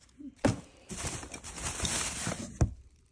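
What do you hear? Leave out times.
Hands rummaging through a cardboard box of dolls.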